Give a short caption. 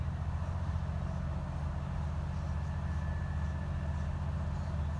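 Alexander Dennis Enviro400 MMC double-decker bus engine running under way, heard on board.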